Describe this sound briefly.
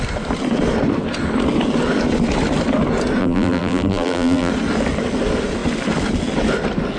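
Mountain bike riding down a dirt trail, heard from a camera mounted on the bike: tyres rolling over the dirt with a steady rumble, and the bike rattling and knocking over bumps.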